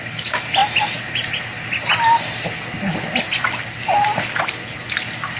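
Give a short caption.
Five-day-old ducklings swimming and dabbling in shallow water in a plastic tub: many small splashes and drips, with a few short faint peeps.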